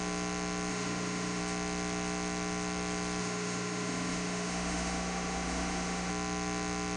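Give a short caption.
Steady electrical mains hum, a low buzz made of many evenly spaced tones, with little else above it: near silence otherwise.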